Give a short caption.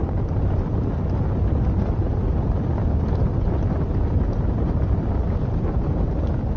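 Burning wood fire: a steady low rushing noise like wind, with faint scattered crackles on top.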